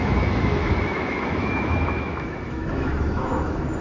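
Steady low rumble of city street noise, with a faint high tone early on that fades out a little past halfway.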